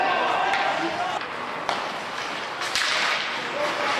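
Ice hockey referee's whistle blast that stops about half a second in, followed by two sharp impacts about a second apart.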